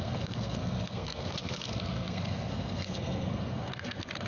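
Steady low rumble with scattered crackles and clicks: handling noise from a phone carried by someone walking.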